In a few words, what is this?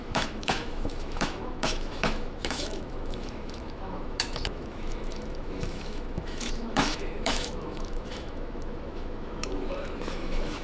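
spoon on plate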